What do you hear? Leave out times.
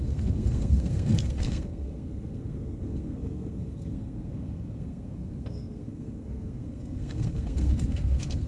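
Steady low rumble of a car driving along a mountain road: engine and tyre noise.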